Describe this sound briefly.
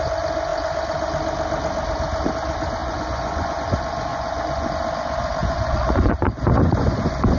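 A 2003 John Deere 7320 tractor's six-cylinder diesel engine idling steadily.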